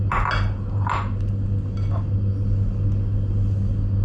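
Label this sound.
glass bowl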